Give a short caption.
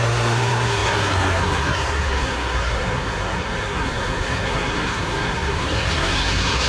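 Farm tractor's diesel engine running flat out under load as it pulls a weight-transfer sled, a steady drone.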